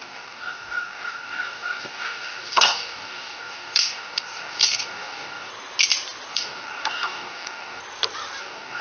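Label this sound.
pliers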